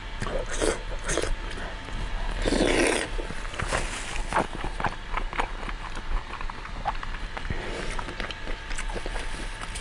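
Close-miked eating: wet chewing, smacking and sucking while gnawing soft braised trotter meat, with irregular clicks from the mouth. One louder, longer mouth sound comes about two and a half seconds in.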